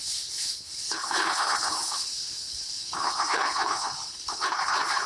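Roasted mushrooms sizzling in hot olive oil and garlic in a sauté pan, a steady hiss with three louder surges of sizzle and scraping as they are stirred with tongs: about half a second in, around two and a half seconds in, and near the end.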